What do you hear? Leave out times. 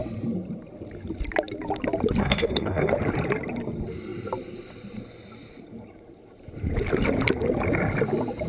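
Scuba regulator exhaust bubbles from the camera wearer's own breathing, heard through a head-mounted GoPro's underwater housing.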